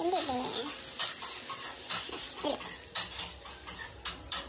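Rustling and clicking of plush stuffed toys being handled, with two short falling whimpers from a small shih tzu dog, one just after the start and one near the middle.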